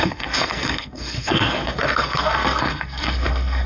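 Acrylic nail brushes and their cardboard box being handled, with scattered light clicks and soft rustling.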